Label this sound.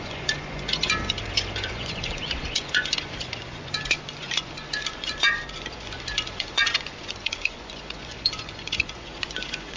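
chimes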